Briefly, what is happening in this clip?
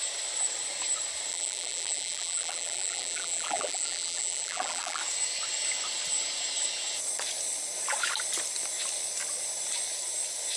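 Shallow forest stream trickling over rocks.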